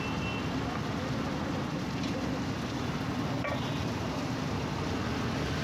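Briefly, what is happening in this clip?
Steady noise of a gas stove flame and food sizzling in a large steel pan, with a few sharp metal clinks of utensils.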